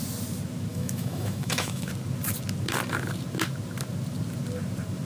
Playing With Bionics 2
binoculars, brush, fiddling, high-quality, hit, hits, metal, noise, objects, random, scrapes, taps, thumps, variable, voice